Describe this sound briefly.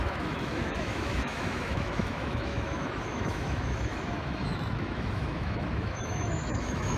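Open-top double-decker tour bus moving slowly past in street traffic with its engine running.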